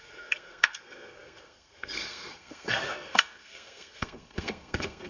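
Scattered metallic clicks and knocks from a ratchet and socket being worked against an overtightened oil drain plug on a Honda CR-V oil pan.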